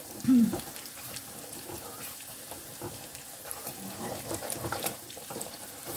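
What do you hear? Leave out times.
Wooden spoon stirring and scraping scrambled eggs in a stainless steel saucepan on a hotplate, with a soft sizzle and light clicks as the eggs finish setting.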